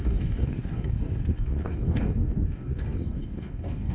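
John Deere 5050D tractor's three-cylinder diesel engine running as the tractor and its emptied tipper trailer drive past close by, with wind rumbling on the microphone. A few sharp rattles sound over the engine.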